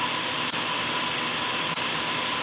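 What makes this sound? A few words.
computer mouse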